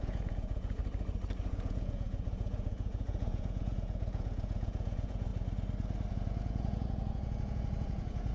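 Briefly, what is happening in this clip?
Harley-Davidson Road King's V-twin engine running while the sidecar combination is under way, a steady low rumble of rapid firing pulses.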